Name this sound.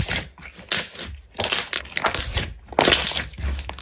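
slime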